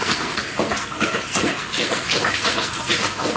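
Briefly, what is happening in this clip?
Czechoslovakian wolfdog puppies lapping water from a freshly filled water bowl: many small, irregular wet laps and splashes.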